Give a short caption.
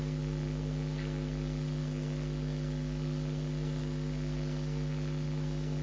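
Steady electrical mains hum: one low tone with a stack of higher overtones above it, unchanging throughout.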